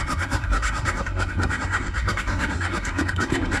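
A coin scraping the scratch-off coating from a paper lottery ticket in quick, even strokes.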